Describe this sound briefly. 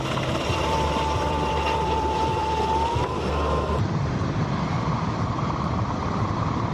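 Loud, continuous aircraft noise, chiefly a hovering military helicopter's rotor and turbine.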